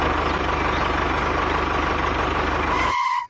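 Mini tractor's engine sound running steadily, an even low throb under a steady whine. It cuts off abruptly about three seconds in, leaving near silence.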